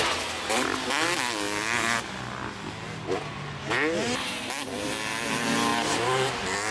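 KTM SX 300 two-stroke single-cylinder motocross engine revving up and down several times as the bike is ridden round the track, its pitch rising and falling with each swell of throttle.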